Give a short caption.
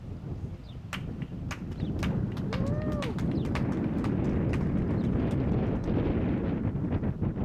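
Wind buffeting the microphone.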